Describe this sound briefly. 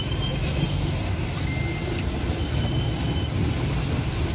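Street traffic noise: a steady low rumble of passing vehicles.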